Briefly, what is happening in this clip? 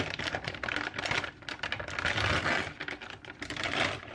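Plastic candy bag crinkling and crackling as a hand rummages in it for candies.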